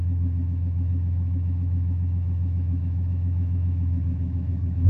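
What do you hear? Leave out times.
Ford EB Fairmont's engine idling and being revved through its newly fitted 2.5-inch exhaust, heard at the tailpipe.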